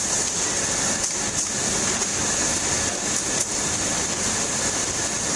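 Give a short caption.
Steady mechanical din of a keyboard screen printing workshop, with the printing machine running and a strong high hiss over it. A few faint clicks sound through it.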